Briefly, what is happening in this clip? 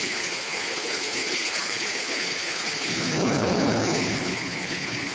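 Torrential rain pouring steadily.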